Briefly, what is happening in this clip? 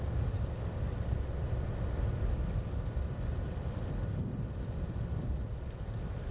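Steady engine drone of a passenger ferry under way as it pulls away from the quay, with wind buffeting the microphone on the open deck.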